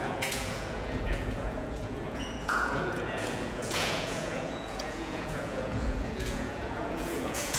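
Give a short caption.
Palm-on-palm smacks of high-fives and hand clasps, a handful of sharp slaps spread through, over indistinct chatter of men's voices.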